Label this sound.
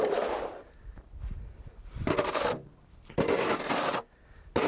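snow shovel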